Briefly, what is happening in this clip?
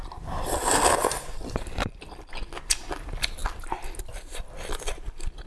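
A person eating spicy rice noodles (luosifen) close to the microphone: steady wet chewing and crunchy bites.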